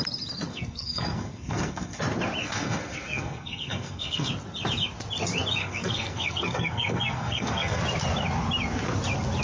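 A bird singing a rapid string of short repeated chirps, about four or five a second, over scattered knocks and thumps from footsteps and handling.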